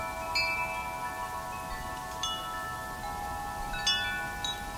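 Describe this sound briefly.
Wind chimes ringing, many metal notes struck at irregular moments and left to ring over one another.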